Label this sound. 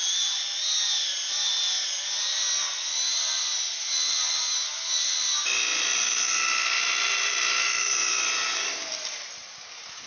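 polisher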